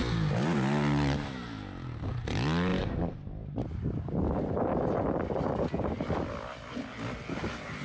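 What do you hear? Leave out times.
450 four-stroke dirt bike engines revving up and down again and again while riding the trail, the pitch climbing and falling with each burst of throttle.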